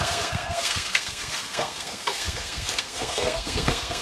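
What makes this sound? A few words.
chicken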